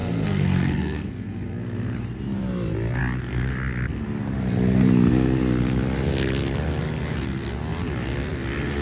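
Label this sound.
dirt bike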